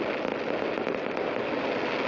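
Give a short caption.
Fireworks display.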